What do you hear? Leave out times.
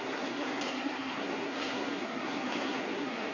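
Large heavy-duty engine lathe running: its headstock gearing and spindle keep up a steady mechanical clatter and hum.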